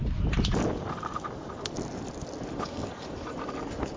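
Aerosol spray can of black primer hissing steadily, starting about a second in. Wind rumbles on the microphone before it.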